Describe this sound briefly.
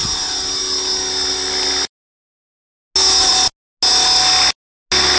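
Electric RC helicopter's motor and rotor running at flight speed, a steady high-pitched whine, as the model lifts off and flies. The sound drops out completely several times for a moment.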